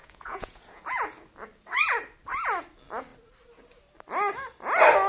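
Eight-day-old Doberman puppies whining and crying in a string of short calls, each rising and falling in pitch, loudest near the end. They are hungry and crying to nurse.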